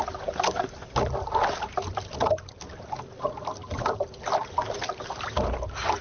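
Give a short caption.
Choppy water slapping and splashing against a small outrigger boat, with irregular knocks and uneven gusts of wind rumbling on the microphone.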